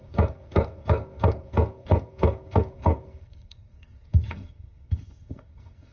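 Japanese wa-gyuto chef's knife by Yoshiaki Fujiwara (Kato) slicing a russet potato on a wooden cutting board. The blade knocks on the board in a quick, even run of about ten cuts, roughly three a second, followed later by three slower, separate knocks.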